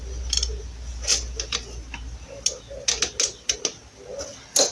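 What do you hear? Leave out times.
Light, irregular clicks and taps as a thin copper cylinder head gasket is handled over the cylinder barrel studs.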